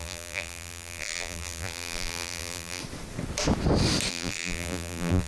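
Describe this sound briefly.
Metal clicks and clunks from a hand-worked Kwik-Way cylinder boring bar as the bar is lowered into the cylinder for centring: about seven sharp clicks.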